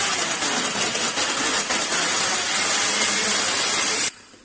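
Countertop blender running at full speed, crushing frozen strawberries with sugar and water into a purée, then cutting off suddenly about four seconds in.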